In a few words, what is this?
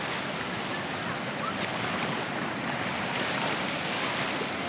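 surf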